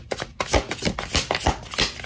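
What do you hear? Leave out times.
A tarot deck being shuffled by hand.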